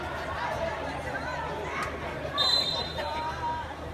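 Spectators and players talking and calling out over one another at a football match, with a steady high tone lasting about a second, starting about two and a half seconds in.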